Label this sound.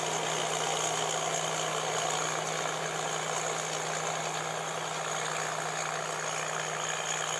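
combine harvester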